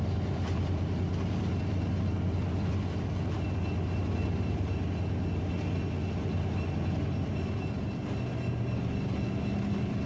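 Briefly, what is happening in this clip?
Diesel locomotive engine running, heard from inside the cab as the train rolls along.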